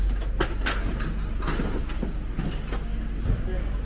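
Street ambience at an outdoor market: a steady low rumble with a string of irregular clacks and knocks running through it.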